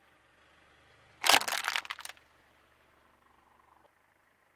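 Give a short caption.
Aluminium drink can crushed flat under a car tyre.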